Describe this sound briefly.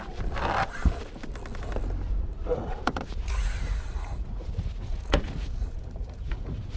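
Wind rumbling on the camera microphone on an open boat, with scattered knocks and scrapes as a spinning rod and reel are handled.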